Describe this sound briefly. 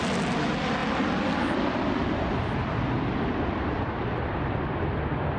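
Rockwell B-1B Lancer's four afterburning turbofan engines at full afterburner on takeoff.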